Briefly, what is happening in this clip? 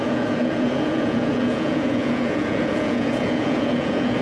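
Hose-fed pet grooming dryer blowing steadily on a puppy's coat: a constant rush of air with a steady motor hum under it.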